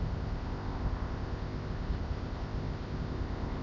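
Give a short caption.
Car driving, with steady engine and tyre noise heard from inside the cabin.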